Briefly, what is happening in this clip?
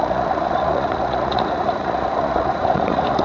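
Boat engine running steadily, with water rushing along the hull as the boat moves.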